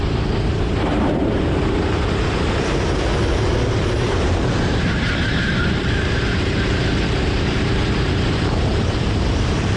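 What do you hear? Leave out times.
Sodi RT8 kart's engine under way, its revs rising on the straights and dropping into the corners again and again, over steady wind and road rumble.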